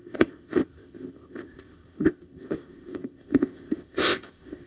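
Close-up chewing of a piece of Mexican terracotta clay: crisp, irregular crunches, about two a second. A brief hiss comes about four seconds in.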